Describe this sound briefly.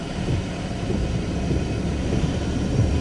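Low rumble inside a car driving through hurricane wind and heavy rain, with frequent short, irregular thumps.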